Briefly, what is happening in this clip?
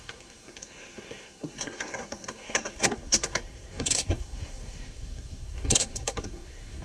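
Adjustable wrench clinking and knocking on a harness mounting bolt as it is tightened, with the harness's metal buckle hardware rattling and webbing rustling.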